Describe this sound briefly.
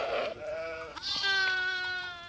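A flock of sheep and lambs bleating.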